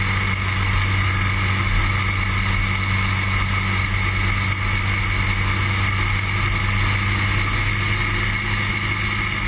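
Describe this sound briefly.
Microlight trike's engine and propeller running steadily in flight, with wind noise on the microphone.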